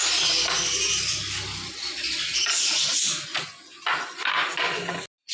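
Wooden slats being handled and fitted into place: a scraping rustle, then a string of sharp knocks and clatters over the second half.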